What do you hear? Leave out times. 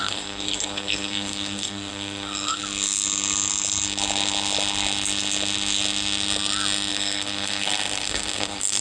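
Electric arc at a rail joint buzzing with a steady hum and crackling.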